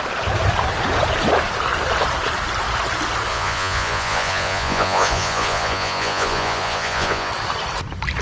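Water of a small creek running steadily, an even rushing sound. About seven and a half seconds in, the sound abruptly turns duller.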